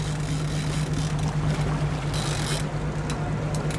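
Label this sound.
boat engine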